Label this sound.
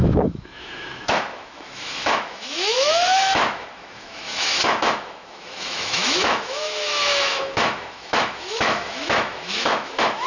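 firework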